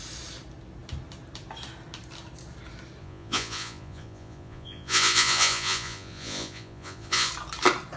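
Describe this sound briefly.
Coins scraping scratch-off lottery tickets on a tabletop, with clinks and knocks from a metal tumbler and its lid being handled. Scattered sharp clicks.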